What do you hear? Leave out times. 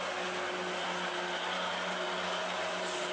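Heavy diesel trucks climbing a steep grade, engines working hard under load, the noise building as a truck draws near and passes.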